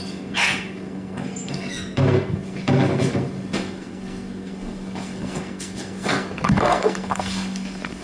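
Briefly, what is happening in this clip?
Household knocks and bumps of someone moving about: a handful of short knocks and rustles.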